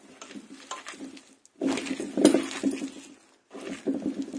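A hand squishing and mixing a soft mashed potato filling with chopped garlic greens in a pan, in irregular soft bursts.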